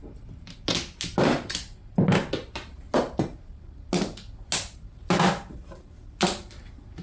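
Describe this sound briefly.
Mahjong tiles clacking: sharp clicks as tiles are set down on the table and knocked against one another while the hands are arranged. They come at irregular intervals, some singly and some in quick runs of several.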